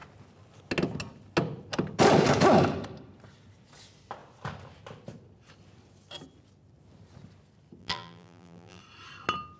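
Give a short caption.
Metal clanks, knocks and clinks as a rusty front brake caliper and its bracket are worked loose and handled.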